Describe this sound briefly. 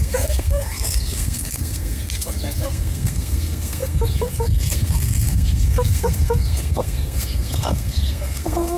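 A flock of hens clucking as they forage.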